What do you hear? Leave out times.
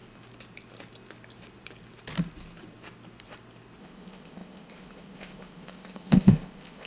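Close-miked eating: biting into a cheeseburger and chewing it, with animal style fries forked up between bites. Scattered soft clicks and a few louder knocks.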